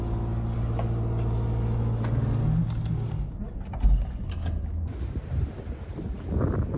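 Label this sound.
motor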